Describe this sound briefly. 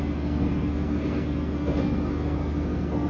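Kanto Railway Joso Line diesel railcar running along the line: a steady engine drone with short knocks of the wheels over the track.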